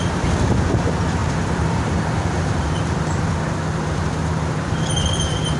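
Steady engine and road noise heard from inside a moving coach bus, a constant low drone. Near the end comes a brief high-pitched beep.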